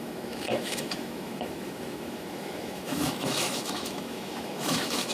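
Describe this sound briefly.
A paring knife dicing an onion on a plastic cutting board.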